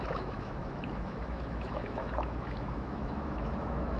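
Water lapping softly against a kayak hull with a steady low rumble, and a few faint small ticks.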